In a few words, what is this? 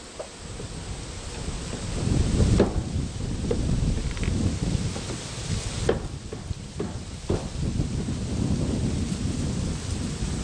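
wind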